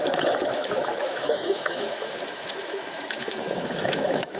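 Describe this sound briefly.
Scuba diver's regulator breathing underwater.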